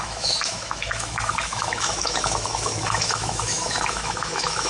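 Thick mung bean stew simmering in a pan, with many small irregular bubbling pops.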